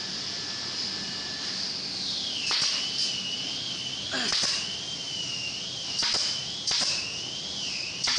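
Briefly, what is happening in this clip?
Pneumatic nail gun firing into plywood joints.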